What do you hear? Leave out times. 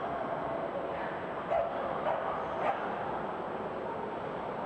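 Small dogs barking and yapping in scattered short bursts, over the steady murmur of a crowd in a large hall.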